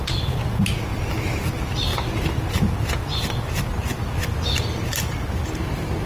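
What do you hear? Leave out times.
Scattered light clicks and taps of small parts and hand tools being handled at a workbench, over near-silent room tone.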